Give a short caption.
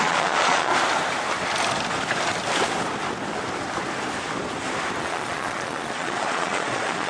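Sea water rushing and splashing past a sailing yacht's hull as it sails through choppy water, with wind buffeting the microphone.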